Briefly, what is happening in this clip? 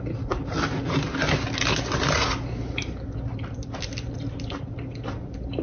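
A person chewing a mouthful of burrito-bowl food (rice, corn, lettuce, tomato salsa).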